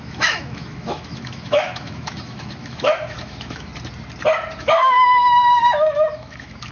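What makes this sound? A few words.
puppy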